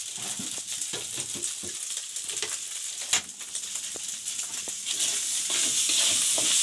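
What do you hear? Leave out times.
Loud sizzling and crackling of food frying on a gas stove.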